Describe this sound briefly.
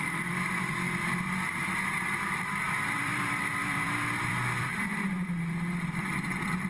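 Race car engine heard from inside the car, running hard on a dirt oval.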